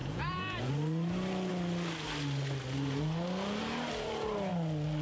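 Jeep Wrangler engine revving under load as it drives through deep mud, its pitch climbing and then rising and falling several times as the throttle is worked, with a hiss of tyres churning the mud.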